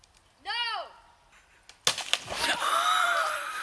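A single rising-and-falling cry, then about two seconds in a sudden loud splash as a person falls off a log into a shallow creek, followed by water sloshing and splashing as they flounder, with a voice over it.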